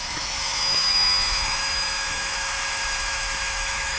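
Electric air pump running steadily, a high whine over a rushing hiss, inflating an inflatable kayak.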